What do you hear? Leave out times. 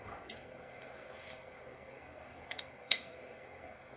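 A few sharp, short clicks at uneven intervals as a circlip is worked onto the shaft of a steel oil pump gear in a motorcycle engine.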